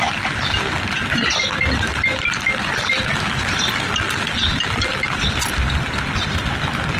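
Light rain falling on paving, a steady hiss with scattered small drop ticks.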